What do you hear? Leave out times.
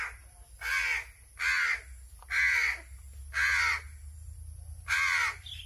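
A hungry pet crow cawing over and over as it begs while being hand-fed.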